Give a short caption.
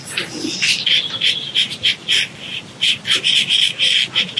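Paintbrush rubbing and dabbing opaque watercolour onto paper: a fast run of faint short strokes.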